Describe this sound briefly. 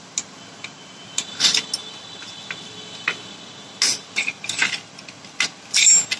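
Irregular metallic clicks and clinks of a ring spanner working the nuts on a tractor starter motor's end housing, with metal tools and parts knocking as they are handled.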